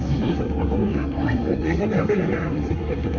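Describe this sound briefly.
Men talking in a group, over a steady low hum.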